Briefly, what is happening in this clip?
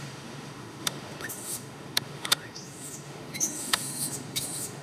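Baby macaque screaming.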